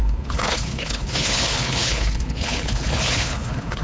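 Paper fast-food takeout bag rustling and crinkling as it is handled and opened, loudest from about one and a half seconds in.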